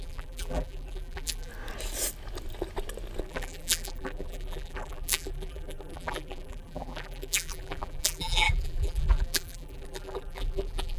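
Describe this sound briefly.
Close-miked chewing of stir-fried Maggi instant noodles and fried egg, with many sharp wet mouth clicks.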